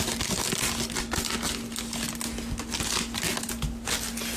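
Foil wrapper of a 2019 Panini Certified football card pack crinkling and crackling as it is opened and handled, in a quick run of sharp crackles that thin out near the end.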